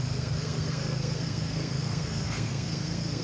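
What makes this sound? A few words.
engine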